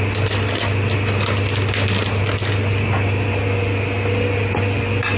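Scattered light clicks and crinkles of kitchen handling over a steady low hum.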